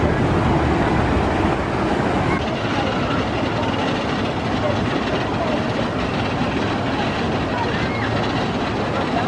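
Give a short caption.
Whitewater rushing steadily down the concrete channel of a river-rapids ride.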